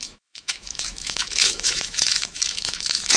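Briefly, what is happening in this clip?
Thin plastic lollipop wrapper crinkling and tearing as it is pulled off a hard-candy lollipop by hand.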